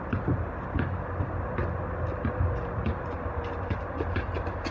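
Basketball bounced on a concrete driveway, about seven slow dribbles a little under a second apart.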